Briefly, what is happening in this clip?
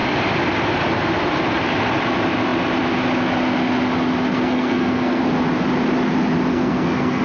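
Cat C13 diesel of a Freightliner M2 bucket truck running to drive the hydraulics while the hydraulic outriggers are worked: a loud steady mechanical drone with whining tones that come and go.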